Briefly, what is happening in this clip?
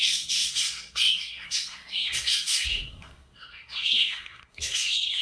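Budgerigars warbling and chattering in a dense run of rapid chirps, clicks and squawks, with a few short pauses. A few dull thumps come through.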